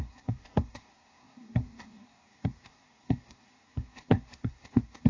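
Classic ink pad in Aventurin dabbed onto a red rubber stamp on a clear acrylic block to ink it. It makes a run of about fifteen sharp, irregular taps, roughly two to three a second.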